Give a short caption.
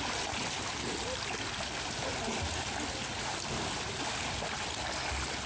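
Sea water washing against a rocky shore, with wind on the microphone and a few short low thumps of wind buffeting.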